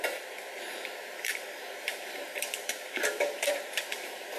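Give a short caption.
A small screwdriver tip scraping and picking at the hard painted plastic of an action figure's foot: faint, irregular clicks and light scratches as it chips through the gold paint to the cream plastic underneath.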